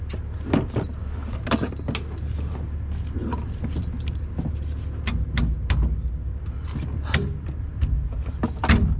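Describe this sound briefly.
Steel latch hardware and a chain on a chip truck's rear tailgate being handled: repeated metallic clanks, clicks and jingling rattles. A truck engine idles steadily underneath.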